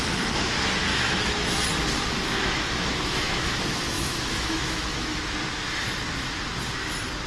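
RATP MF77 metro train on steel wheels running into the station along the platform and slowing, its steady running noise gradually easing as it loses speed.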